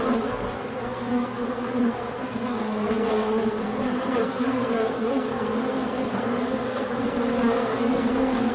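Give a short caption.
Honey bees buzzing in a dense, steady hum whose pitch wavers slightly.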